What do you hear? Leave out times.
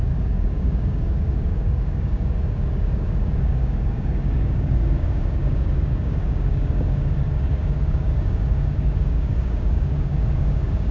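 1956 Chevrolet 150 driving at a steady speed, heard from inside the cabin: an even, low engine and road noise with no change in pace.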